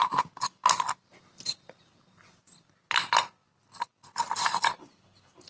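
Pieces of baked clay crunching as they are bitten and chewed, in several separate bursts with short pauses between them, along with clay shards scraping and clinking in a clay cup as they are picked out.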